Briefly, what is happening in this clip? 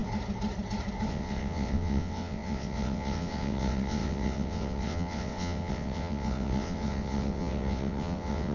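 Alco 12-cylinder 251B diesel prime mover of an RS-18u locomotive idling cold after a cold start, a steady, rapid exhaust beat.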